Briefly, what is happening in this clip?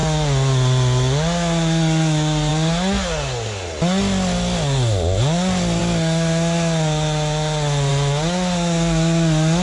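Stihl two-stroke chainsaw cutting rounds from a felled maple log.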